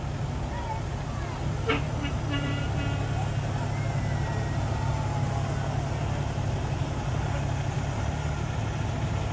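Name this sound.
fire engine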